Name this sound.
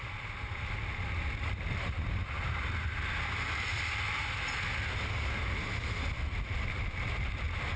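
wind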